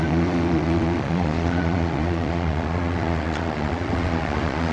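A steady low background hum, even in level throughout.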